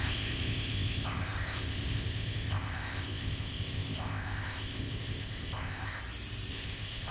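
Motorhome machinery running with a steady low hum while its hydraulic leveling jacks are driven down, and a higher rushing noise swells and fades about every one and a half seconds.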